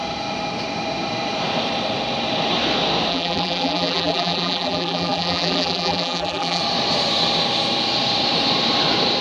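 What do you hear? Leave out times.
N700A Shinkansen train pulling in and slowing to a stop, its traction motors giving a whine that falls in pitch as it brakes, over a steady rush of wheel and air noise.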